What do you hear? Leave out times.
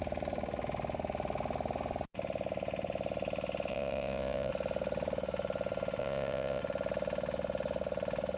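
Engine of a small wooden motorboat running steadily under way, a loud even drone with a fast regular pulse.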